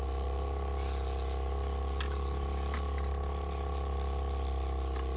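A boat motor running steadily at trolling speed, an even hum with a strong low drone. A few short clicks sound about one and a half and two and a half seconds in.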